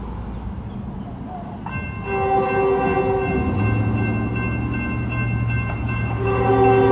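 Diesel locomotive's multi-chime air horn sounding for the crossing, a chord of several steady notes beginning about two seconds in, easing off, then blaring again near the end. Under it the low rumble of the approaching locomotives' engines grows.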